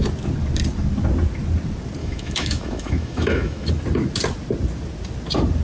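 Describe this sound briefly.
Rock pigeons pecking seed from a bowl on a stone window ledge.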